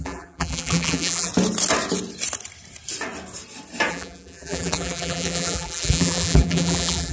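Handling noise: fabric rubbing and scraping against a phone's microphone, with a few sharp knocks in the second half.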